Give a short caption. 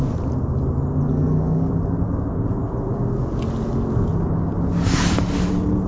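Electric drive motor of an Old Town ePDL 132 pedal kayak humming low over a steady rumble.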